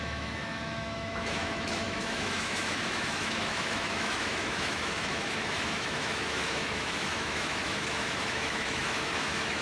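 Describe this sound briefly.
Fully automatic horizontal hydraulic baling press running: a steady mechanical din with a low hum.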